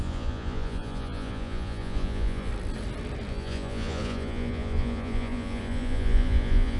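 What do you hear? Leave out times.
YT Jeffsy trail mountain bike rolling over paving stones, with a steady low rumble of tyres and wind on the microphone.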